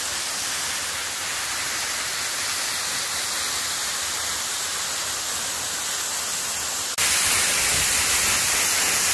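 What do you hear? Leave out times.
Waterfall and the rocky cascade below it: a steady rush of falling water. Its level changes suddenly a few times.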